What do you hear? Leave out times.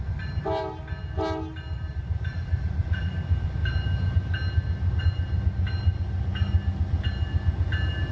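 Norfolk Southern diesel-electric locomotives passing close by with a steady heavy engine rumble.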